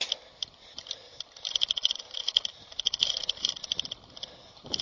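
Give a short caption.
Mountain bike ridden over rough dirt trail, heard from an on-board camera: scattered clicks and rattles of the bike over the bumps.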